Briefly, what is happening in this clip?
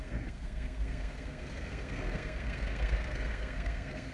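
Wind rushing over the microphone of a paraglider pilot's camera in flight.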